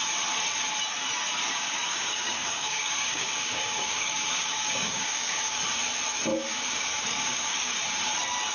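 Band saw ripping sengon (albizia) timber: a loud, steady, high-pitched hiss as the blade runs through the wood. There is a single sharp knock about six and a half seconds in.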